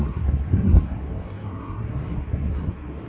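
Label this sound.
traffic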